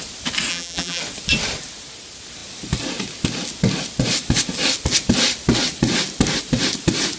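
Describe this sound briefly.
Bristle paintbrush dabbing and stroking paint onto a cork baseplate.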